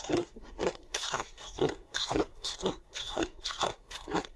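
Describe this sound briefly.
Crushed ice being bitten and chewed close to a clip-on microphone.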